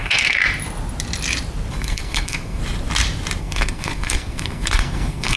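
Light kitchen handling sounds: a short crackly burst about half a second in, then a string of sharp, separate clicks and taps of hard objects on a counter.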